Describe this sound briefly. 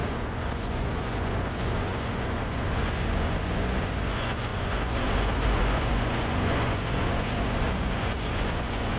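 Car driving at a steady speed along an asphalt road: an even rumble of tyres and engine, with no sudden events.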